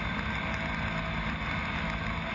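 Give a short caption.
Nissan VQ35 V6 engine of a Chenowth off-road racing buggy running hard at a mostly steady pitch, heard from inside the cockpit.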